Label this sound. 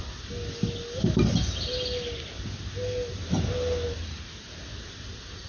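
bird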